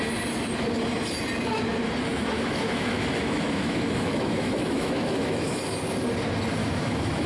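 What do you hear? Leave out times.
Union Pacific double-stack intermodal train's container well cars rolling past: steady, loud wheels-on-rail noise that does not let up.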